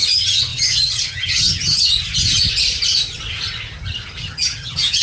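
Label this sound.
cage birds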